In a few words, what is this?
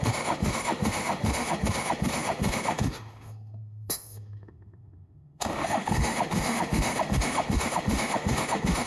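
engine cranking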